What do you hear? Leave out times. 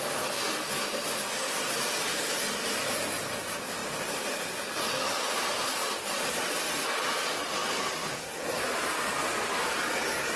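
Gas cutting torch flame hissing steadily as it cuts into metal, swelling a little now and then.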